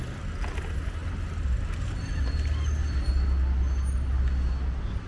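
Outdoor ambience of road traffic, mostly a steady low rumble.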